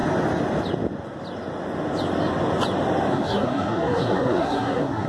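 Steady hum of downtown city traffic, with short high falling chirps repeating about once a second.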